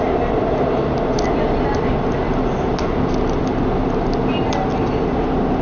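Subway train running, heard inside the carriage as a steady rumble with a faint hum, with a few sharp clicks from plastic-wrapped lollipop capsules being handled.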